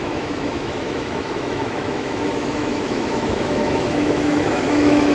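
Electric multiple unit train running past on the rails: a steady sound of wheels on track, with a humming tone that comes and goes and grows a little louder in the second half.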